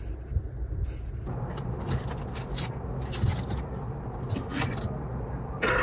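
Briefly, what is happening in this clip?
Plastic hair claw clips clicking and clattering in short, scattered handfuls as they are picked up and handled, over a low steady hum.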